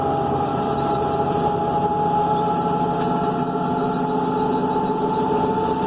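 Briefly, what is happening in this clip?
New Flyer D40LF diesel transit bus under way, heard from inside the passenger cabin: engine and drivetrain running steadily.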